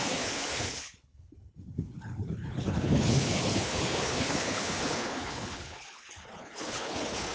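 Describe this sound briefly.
Small sea waves breaking and washing up a sandy shore: three surges of hiss with short lulls between.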